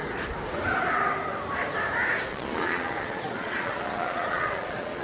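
Crows cawing faintly, several short calls spread over a few seconds.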